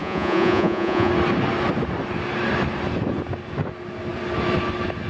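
Boeing 767-300's twin jet engines at taxi power: a steady whine over a rushing hum, with wind buffeting the microphone.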